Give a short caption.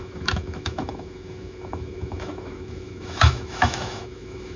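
Lego bricks clicking and rattling as plastic pieces are handled and pressed together: irregular sharp clicks, with a couple of louder clacks. A faint steady hum runs underneath.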